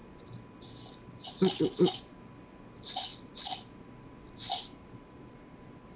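Metal paper clips and binder clips rattling and clinking against each other inside a small cylindrical organizer cup as it is handled, in about five short bursts.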